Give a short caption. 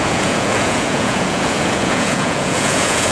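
Surf breaking and water rushing continuously, with wind on the microphone.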